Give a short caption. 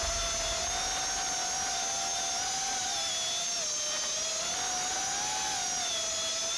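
Mini FPV quadcopter's brushless motors (HGLRC Flame 1407) spinning 4-inch props, heard from the onboard camera: a steady high whine whose pitch wavers up and down with the throttle.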